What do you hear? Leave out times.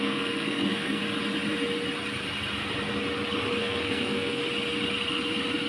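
Electric walk-behind concrete floor grinder running steadily, its grinding head working a cast terrazzo floor while the attached shop vacuum draws off the dust: an even machine hum with one constant tone over a gritty hiss.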